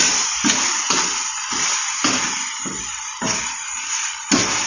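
Chicken and vegetables sizzling in a stainless steel wok while a metal spatula stirs and tosses them, with a steady hiss and irregular sharp clinks and scrapes of the spatula against the pan.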